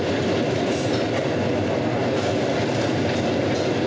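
Steady low roar of the gas wok burners in a commercial Chinese kitchen, holding at an even level throughout.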